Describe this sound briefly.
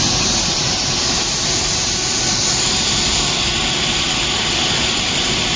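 CNC vertical machining centre running.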